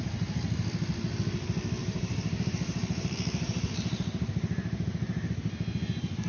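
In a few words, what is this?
engine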